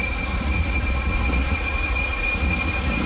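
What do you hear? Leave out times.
Boeing 767-300ER airliner's twin jet engines at takeoff thrust during the takeoff roll and lift-off: a steady low rumble with a high, steady whine.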